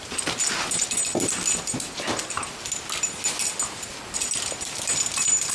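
A greyhound playing with plush toys on a dog bed: scuffling and rustling throughout, with short high-pitched clicks and a few soft whimpers.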